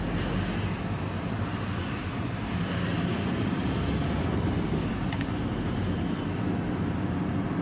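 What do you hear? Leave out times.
Engine and tyre noise heard from inside a moving vehicle's cab: a steady low drone that grows slightly louder as the drive goes on.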